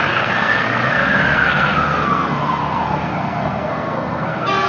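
Fire truck siren sounding a slow wail: one sweep rising for about a second, then falling slowly over the next three seconds. A short, sharp blast comes near the end. Low engine rumble runs underneath.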